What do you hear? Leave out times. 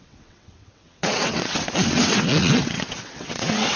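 Ice-fishing tent's zippered fabric door being opened by hand: loud rustling of the tent cloth with rasping and small clicks.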